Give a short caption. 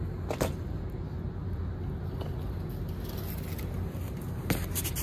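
BMX bike ridden on concrete.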